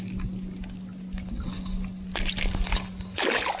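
Handling noises as a small mangrove snapper is unhooked by hand, a few light clicks, then a splash near the end as the fish is tossed back into the water. A steady low hum runs underneath.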